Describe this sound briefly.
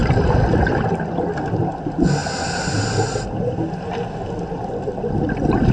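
Scuba diver breathing through a regulator, heard underwater.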